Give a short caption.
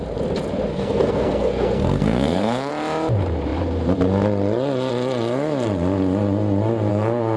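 Off-road race cars and buggies passing at speed on a dirt course, their engines revving hard, with the pitch climbing and dropping as they accelerate and shift, one pass after another.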